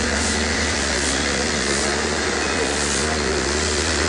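Steady low background rumble with an even hiss, unchanging throughout: the ambient noise of an open urban courtyard.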